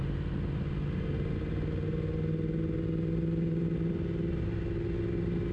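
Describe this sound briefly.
Motorcycle engine running at a steady pitch while riding.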